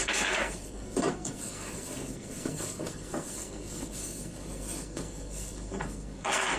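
Pizza dough being cut and rounded into balls by hand on a wooden tabletop: quiet handling with a few short knocks and clatters of a knife and dough on the wood, the loudest about six and a half seconds in.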